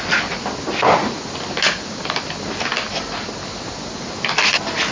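Grocery packets handled and set down on a wooden table: a sharp knock about a second in, a few lighter taps, and a short crinkle of plastic packaging near the end.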